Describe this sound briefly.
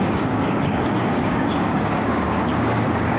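City street ambience: a steady wash of road traffic with the hum of passing vehicle engines swelling and fading, and a few faint high chirps over it.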